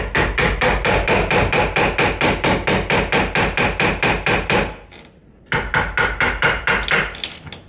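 Claw hammer tapping rapidly on the chisel of a Ryobi door latch installation tool, about five strikes a second, cutting the latch recess into a wooden interior door's edge. The run lasts about five seconds, then after a short pause comes a second burst of about a second and a half.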